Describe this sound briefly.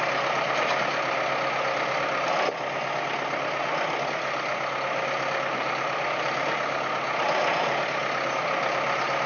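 Valtra A124 tractor's engine running steadily while it drives the hydraulics of a forestry trailer crane loading logs. A few short knocks come through as the logs are laid onto the load.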